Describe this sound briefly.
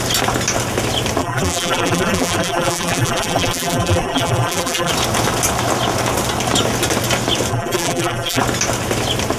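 Hail falling steadily: a dense, continuous patter of many small sharp clicks as hailstones strike the ground and nearby surfaces.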